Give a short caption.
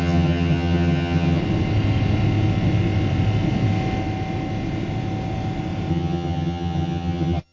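Cabin noise of a Boeing 777-300ER climbing out: the steady drone of its GE90-115B engines and air rush.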